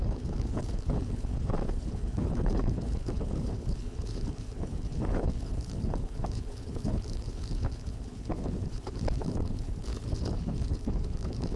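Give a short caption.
Wind rushing and buffeting over the microphone of a camera riding along on a moving bicycle, a loud, uneven low rumble that rises and falls in gusts.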